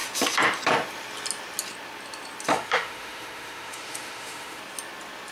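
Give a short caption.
Irregular clicks, taps and clinks of small hardware and a wooden switch panel being handled on a workbench, as switches with threaded retaining rings are fitted and crimp spade connectors handled, with a few louder knocks.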